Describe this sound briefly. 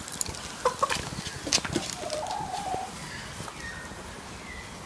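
A hen clucking softly now and then, with scattered light taps.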